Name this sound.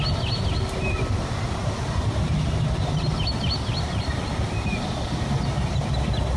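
bird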